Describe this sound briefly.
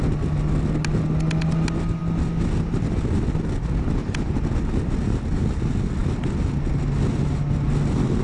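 BMW S1000 XR's inline-four engine running at a steady cruise under wind rush.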